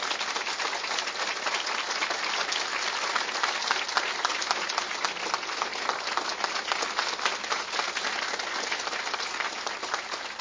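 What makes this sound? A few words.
audience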